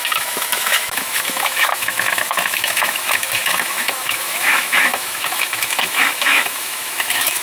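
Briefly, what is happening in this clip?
Scattered small clicks, taps and crackly rustling as the resin-framed sashes of an interior sliding window are handled and fitted into their frame.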